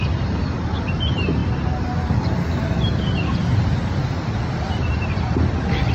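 Outdoor ambience: a few short, high bird chirps over a steady low rumble.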